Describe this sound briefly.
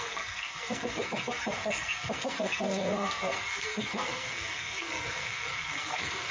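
Rooster clucking.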